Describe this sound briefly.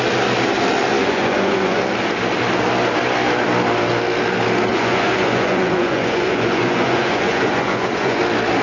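Motorcycle engines running steadily as riders circle the vertical wall of a well-of-death drum.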